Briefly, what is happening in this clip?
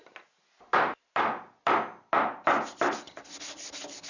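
Cloth rubbing finish onto a wooden tool handle: four separate strokes.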